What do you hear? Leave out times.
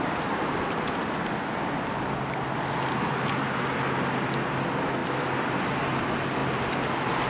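Steady road traffic noise.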